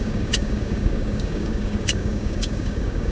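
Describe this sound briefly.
Road and engine noise heard inside a car's cabin as it creeps along in city traffic.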